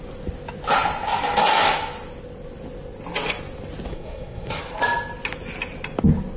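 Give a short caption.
Scattered faint knocks, clicks and rustles of things being handled in a kitchen, over a faint steady hum.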